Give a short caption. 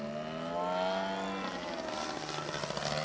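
Radio-controlled aerobatic biplane's engine running in flight.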